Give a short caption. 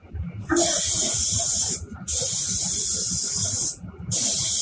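Gravity-feed paint spray gun hissing as it sprays paint.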